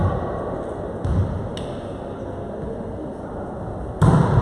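A volleyball being struck during a rally on an indoor court, the hits echoing in the hall. A faint hit comes about one and a half seconds in, a louder hit about four seconds in, and a sharp smack near the end, the loudest sound.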